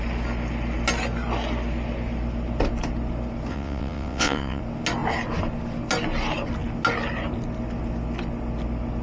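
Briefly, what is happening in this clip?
A utensil stirring vegetables and chicken stock in a cast iron skillet.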